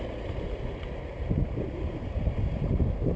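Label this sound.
wind noise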